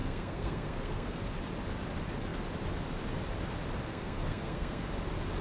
Reading, UK - mill race ...
mill race ... the old mill ... dpa 4060s clipped to bag to zoom h5 ... on the walkway above the sluices ...
England, United Kingdom, 5 November